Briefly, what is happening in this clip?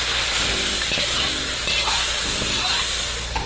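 Clams and sauce sizzling in a hot wok as a metal ladle scrapes them out onto the plate, with clinks of the ladle against the wok.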